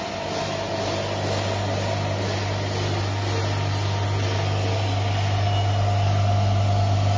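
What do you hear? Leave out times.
Tabletop chamber vacuum packing machine's vacuum pump running with a steady low hum as it draws the air out of the sealed chamber during the vacuum stage of the packing cycle.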